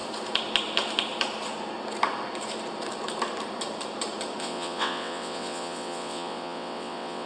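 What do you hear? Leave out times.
Stiff putty knife scraping and chipping hardened concrete buildup off a concrete pump piston held in a vise, the steel blade clicking and scraping irregularly on the metal.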